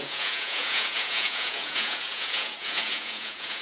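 Plastic-gloved hands rubbing hair dye through wet hair: a steady wet rubbing with fine crackling.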